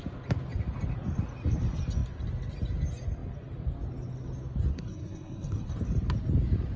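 A soccer ball being punted up and trapped on the laces of a boot: a handful of sharp, spaced thuds of ball on foot, two close together at the start and two more a little over a second apart near the end, over a low, uneven rumble.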